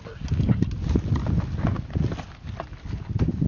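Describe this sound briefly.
Small-arms gunfire: scattered rifle and machine-gun shots all through.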